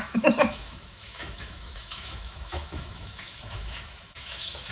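A man laughing heartily for a moment at the start, then quiet kitchen noise with a few soft knocks and, near the end, a faint steady hiss.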